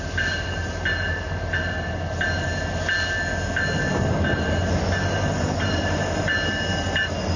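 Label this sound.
freight train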